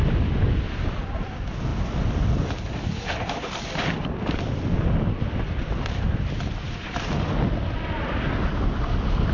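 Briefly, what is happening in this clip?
Wind buffeting the microphone of a camera on a snowboarder riding down a groomed slope, a steady low rumble, with the board scraping and hissing over the snow.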